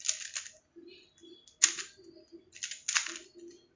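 Stickerless MoFang Jiaoshi Mini 3x3 speedcube being turned with a layer offset to test corner cutting: a handful of short, sharp plastic clicks as the pieces snap past each other. Its corner cutting is only passable, a little tough on normal cuts.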